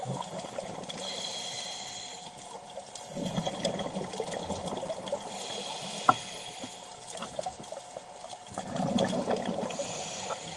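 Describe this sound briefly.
Scuba diver breathing underwater through a regulator.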